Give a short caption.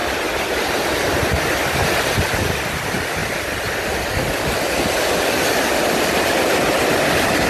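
Small surf breaking and washing up a sandy beach, with wind buffeting the microphone.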